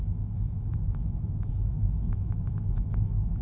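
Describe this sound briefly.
Steady low rumble of a car's engine and tyres, heard from inside the cabin while driving.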